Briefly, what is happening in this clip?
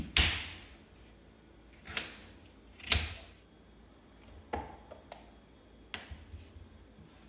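Kitchen knife chopping peeled raw potatoes into chunks on a wooden board: about a dozen sharp chops at an uneven pace.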